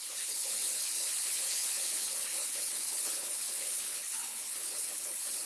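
Ground spice paste frying in hot oil in a steel wok: a loud, steady sizzle, stirred with a slotted metal spatula.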